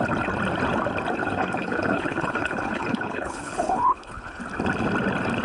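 Underwater bubbling and gurgling of scuba divers' exhaled bubbles from their regulators, heard through an underwater camera, surging and easing, with two brief rising squeaks.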